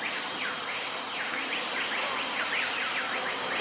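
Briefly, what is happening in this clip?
Rainforest insects calling in a steady high chorus, with many short falling chirps throughout.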